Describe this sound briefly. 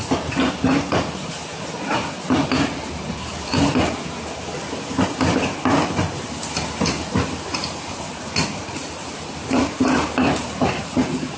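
A knife knocking and tapping on a plastic cutting board while a pufferfish is cut up, in irregular clusters of sharp knocks over a steady background hiss.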